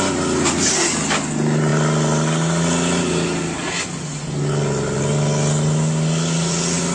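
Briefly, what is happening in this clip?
Scania truck diesel engines revving hard through the exhaust. The engine note climbs and drops again and again as the throttle is blipped.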